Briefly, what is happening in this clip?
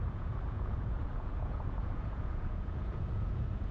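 A car driving.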